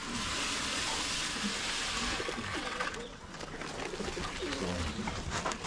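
Doves cooing repeatedly, with a steady hiss lasting about two seconds near the start.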